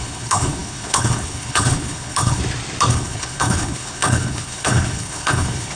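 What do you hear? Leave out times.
Hammer driving a candle-wax-coated nail into a hardwood beam.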